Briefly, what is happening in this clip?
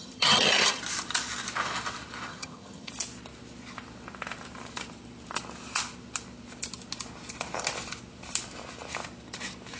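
Adhesive tape being torn off and pressed around a straw where it passes through a paper cone, with paper crinkling and rustling under the hands.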